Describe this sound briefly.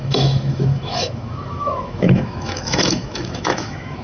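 Handful of sharp clicks and light knocks as wire connectors are handled and fitted onto the metal terminal tabs of a replacement woofer, about six separate ones.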